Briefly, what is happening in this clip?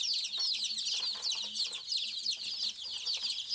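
A brooder full of baby chicks peeping, many high, short chirps overlapping in a steady, loud chorus; the chicks are in a frenzy after being fed Japanese beetles.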